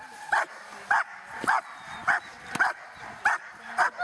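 German Shepherd barking in a steady, even rhythm, a little under two barks a second: drive barking at the helper during protection training.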